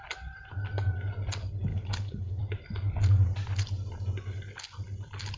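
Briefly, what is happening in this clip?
Someone starting to eat: utensils clicking sharply against a dish, and chewing close to the microphone that comes and goes as a low rumble.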